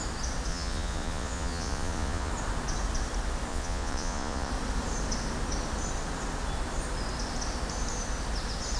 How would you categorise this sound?
Soundscapes > Nature